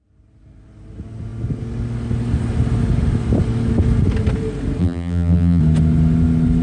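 A vehicle's engine running as it drives along a snow-covered road, fading in about half a second in, its pitch stepping up a little partway through, with scattered knocks and rattles.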